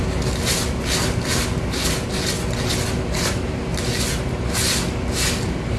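Kitten raking and scratching granular litter in a foil pan while covering its waste: a run of short, irregular rustling scrapes, about two a second.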